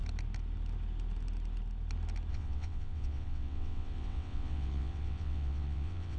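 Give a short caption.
Cessna 162 Skycatcher's four-cylinder Continental O-200 engine and propeller running steadily at full power during the takeoff roll, heard from inside the cockpit.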